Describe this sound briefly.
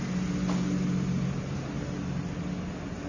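Steady road traffic noise from passing motor vehicles, with a continuous engine hum and two brief faint high tones early on.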